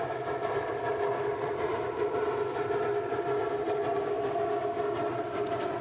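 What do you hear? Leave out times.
A 760 mm narrow-gauge steam locomotive working past with its coaches. A steady high tone of several pitches sits over the noise of the train running.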